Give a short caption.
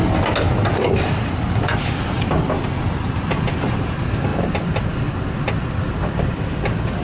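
Soldering work on a TV's LED backlight strip connector: faint scattered clicks and small taps of a soldering iron tip and thin wire against the connector pins.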